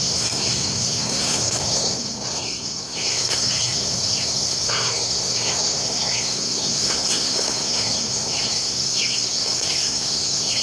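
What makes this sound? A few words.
insects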